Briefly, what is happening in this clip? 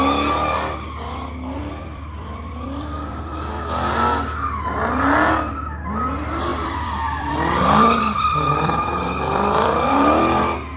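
A car drifting in circles with its tyres squealing in long wavering screeches.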